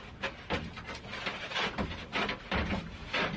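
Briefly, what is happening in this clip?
Round sheet-metal heating ducts being worked loose and pulled down from ceiling joists: repeated scraping and rubbing of thin metal pipe.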